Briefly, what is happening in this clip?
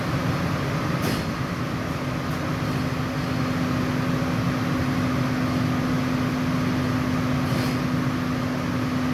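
Factory machinery running steadily.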